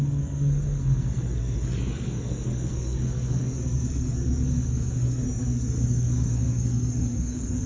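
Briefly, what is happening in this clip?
A steady low motor hum and rumble, with a steady high hiss above it.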